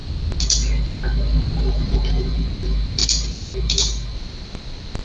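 Sharp clicks at a computer while screen sharing is set up: a loud click about a second in, two more near three and four seconds in, then a few fainter ticks near the end, over a low hum.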